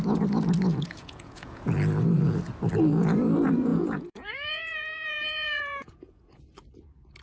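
A cat growling in two low, rough stretches as it eats, then giving one long meow about four and a half seconds in.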